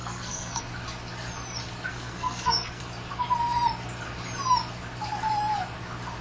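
A dog whining: a series of short, high-pitched cries, each falling away at the end, starting about two seconds in, over a steady low hum.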